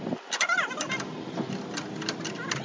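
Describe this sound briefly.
Irregular sharp clicks and knocks.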